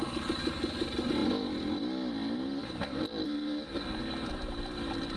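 Dirt bike engine running and revving, its pitch swinging up and down in long rises and falls near the middle. The sound changes suddenly about three seconds in, then the engine runs on steadily under way.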